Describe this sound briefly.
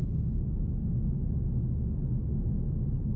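Kia XCeed's 1.6 CRDi four-cylinder turbodiesel running steadily on the move, with a constant low rumble of engine and road noise heard from inside the cabin.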